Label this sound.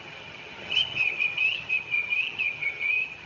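whistling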